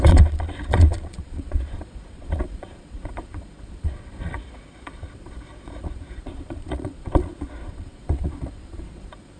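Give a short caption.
Footsteps crunching and scuffing on a rocky, gravelly trail, uneven in pace, with a few sharper knocks.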